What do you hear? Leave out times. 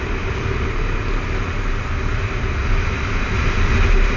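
Kawasaki KLR 650 single-cylinder dual-sport motorcycle running steadily under way on a gravel road, with wind rumbling on the microphone.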